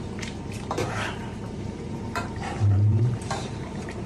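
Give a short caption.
Metal spoon stirring a thick fish curry in a pot, with a few light clinks of the spoon against the pot.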